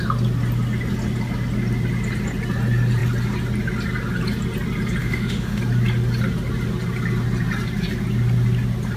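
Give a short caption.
Reef aquarium equipment running.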